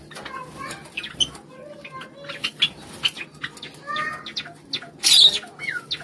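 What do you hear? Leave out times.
A flock of white Java sparrows calling.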